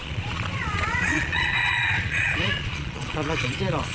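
A rooster crowing once: one long held call starting about one and a half seconds in and lasting about a second.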